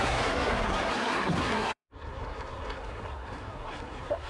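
Canoe on a river: water noise and wind on the microphone, with a few knocks. About one and a half seconds in it cuts off abruptly and gives way to a quieter, even wash of river water.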